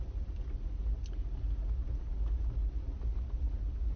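Steady low rumble of a Jeep Wrangler Rubicon driving on a rough trail on aired-down tyres, heard inside the cabin, with one faint tick about a second in.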